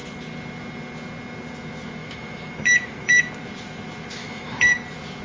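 Whirlpool wall oven's control panel beeping as its keypad buttons are pressed to set the timer. There are three short, high beeps: two close together about two and a half seconds in, and a third about a second and a half later. A steady low hum runs underneath.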